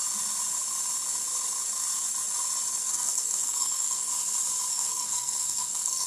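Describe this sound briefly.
Steady hiss, with the mechanical running of an opened, fully wound mechanical alarm clock movement as its wheel train turns.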